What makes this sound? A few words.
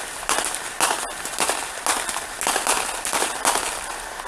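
fireworks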